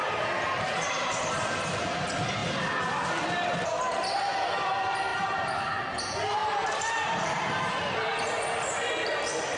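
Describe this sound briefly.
Futsal ball being kicked and bouncing on a wooden indoor court during live play, with players shouting and spectators talking throughout, all echoing in a large sports hall.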